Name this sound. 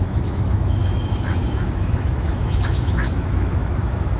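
animal call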